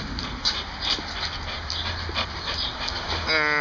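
Dog panting and scuffling during tug-of-war with a rubber mat, then a loud, drawn-out whine that starts about three and a half seconds in and holds one pitch.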